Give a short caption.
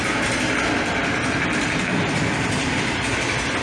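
Metal ball rolling along a metal wire-rail marble run.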